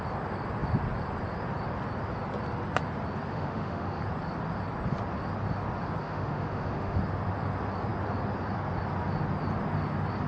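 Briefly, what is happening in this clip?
Steady, distant rumble of a long freight train of boxcars, tank cars and covered hoppers rolling past far off.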